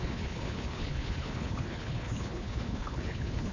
Taylor Creek Park, Toronto, ON, Canada - WLD 2020 Sounds from the creek
Recorded in the middle of Taylor-Massey Creek. Sounds of birds (mainly red-winged blackbirds), dogs, the creek, occasional passers-by on the recreational trail, susurration of leaves.